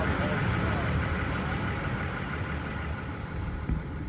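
Low, steady rumble of a motorboat idling on open water, growing slowly quieter, with faint distant voices calling near the start.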